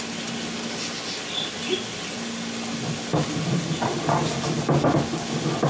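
Volcanic-stone molcajete and pestle grinding cumin, black pepper and coarse salt: short rough scraping, knocking strokes start about halfway through and come several times a second. Under them a steady sizzle of food cooking on the stove.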